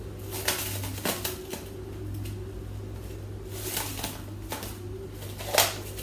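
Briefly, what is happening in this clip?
Cling film crinkling and rustling in a handful of short crackles as it is scrunched by hand.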